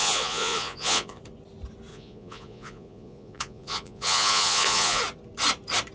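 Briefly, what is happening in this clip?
Cordless drill driving screws through a thin bent wooden strip into the edge of a round wooden disc: three main runs, each rising and falling in pitch with the trigger, with short trigger blips and knocks between them.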